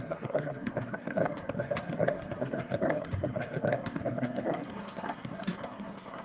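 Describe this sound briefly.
Free-improvised drums and guitar: irregular, sharp percussive clicks scattered over a dense, noisy sustained texture.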